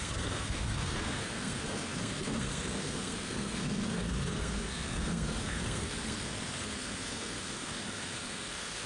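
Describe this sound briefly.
Heavy rain falling steadily, with rolling thunder.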